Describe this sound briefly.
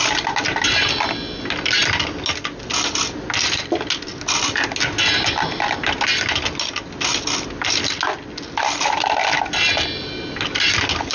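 Lee Load-Master progressive reloading press being cycled, with repeated metallic clicks and clinks of the press and its brass cartridge cases.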